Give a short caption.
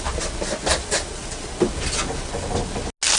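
Plastic pouch of crushed geonppang crackers being handled, with irregular crinkling and crackling.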